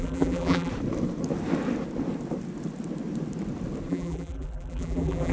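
Snowboard sliding through fresh powder, a hiss of snow under the board, with wind rumbling on the microphone. The rumble dies down in the middle and swells again near the end.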